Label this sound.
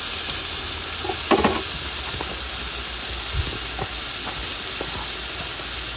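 sizzling meat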